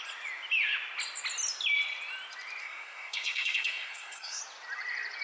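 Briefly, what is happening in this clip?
Songbirds chirping and singing in many short, repeated calls.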